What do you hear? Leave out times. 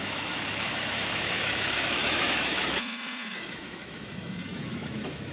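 A motor vehicle passing close on a narrow street.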